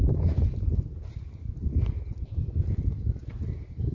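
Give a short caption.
Irregular low rumbling and knocking on a handheld camera's microphone from walking over a dusty path, with wind on the microphone.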